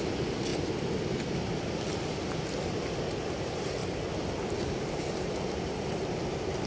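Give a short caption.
Steady rush of water pouring through a weir's sluice gate, with a few faint light clicks scattered through.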